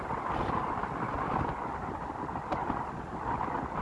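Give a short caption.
Moving road vehicle driving on a paved road: steady engine and tyre noise, with wind rumbling on the microphone.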